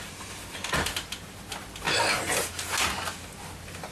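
Plastic casing of a WD My Cloud drive enclosure being prised apart by hand: a sharp click of a clip letting go about a second in, then scraping and rubbing of the plastic shell.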